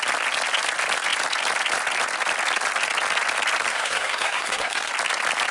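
Continuous applause at an even level, a dense crackle of many hands clapping.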